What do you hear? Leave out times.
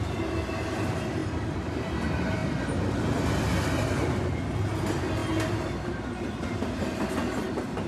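CSX double-stack intermodal train rolling past, its well cars' wheels clicking irregularly over the rail joints under a continuous rumble. A faint steady whining tone runs underneath.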